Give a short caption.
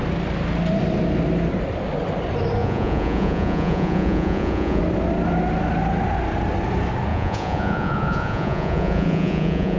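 Sodi 270cc single-cylinder four-stroke rental kart engine heard close up from on board at racing pace.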